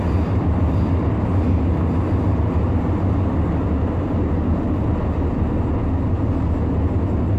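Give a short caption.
Tyne and Wear Metrocar (Class 994) heard from inside the passenger saloon while running, a steady deep rumble of wheels and running gear.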